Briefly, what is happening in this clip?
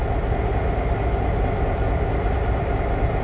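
EMD GP9RM diesel switching locomotives running steadily with a low, even engine drone.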